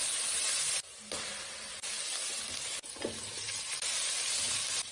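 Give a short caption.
Meat and green peppers sizzling in oil in a metal pot as a plastic spatula stirs them. The loud sizzle starts and stops abruptly several times.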